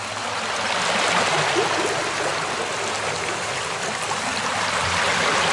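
Whitewater rapids rushing over rocks: a steady, even roar of water that swells in over the first second.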